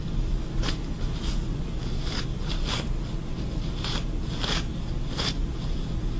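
Seam ripper cutting the stitches out of a trouser seam: a run of small, sharp snips and ticks at irregular spacing, about a dozen.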